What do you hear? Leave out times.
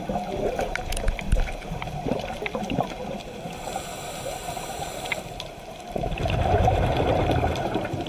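Underwater sound through a diver's camera.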